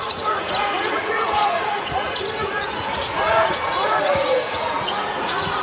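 Basketball being dribbled on a hardwood court with short, repeated sneaker squeaks, over a steady murmur of an arena crowd.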